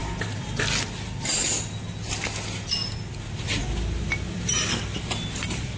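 Steel gearbox parts clinking as a gear and synchronizer ring are handled and seated onto a Maruti Suzuki Ertiga's splined transmission mainshaft during a synchronizer ring replacement. There are a handful of sharp metallic clinks, and the loudest comes about a second in.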